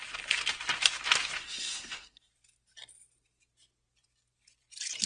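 Scissors cutting through green painter's tape stuck on parchment paper: a quick run of crisp snips and paper rustle that stops about two seconds in.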